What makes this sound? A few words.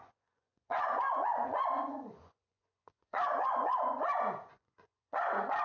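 dog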